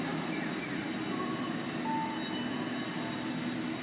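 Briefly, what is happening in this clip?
Fukui Railway two-car articulated tram pulling away on street track: steady running noise of steel wheels on the rails with a low motor hum.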